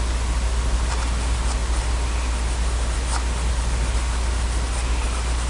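Graphite pencil scratching lightly on sketchbook paper: a handful of faint, short drawing strokes over a steady low hum.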